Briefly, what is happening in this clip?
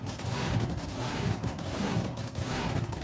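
Supercharged nitro-burning drag boat engine running at idle through open pipes: a loud, lumpy cackle.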